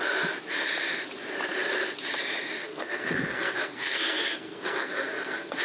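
A hiker's heavy, rhythmic breathing close to the microphone, about one breath a second, out of breath from a fast walking pace. Faint footsteps on the dirt trail are mixed in.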